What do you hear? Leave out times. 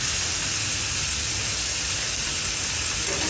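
Bacon sizzling steadily on a barbecue, with occasional sharp pops.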